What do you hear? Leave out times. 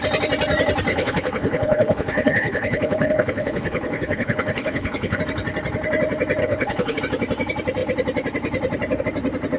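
An engine running steadily at an even speed, with a fast pulsing throb and no change in pitch.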